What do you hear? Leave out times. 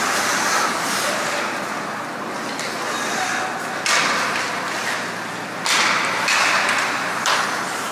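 Ice hockey play in an arena.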